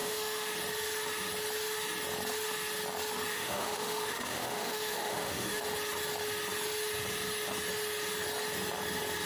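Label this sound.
hand mixer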